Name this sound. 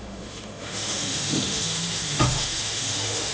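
water tap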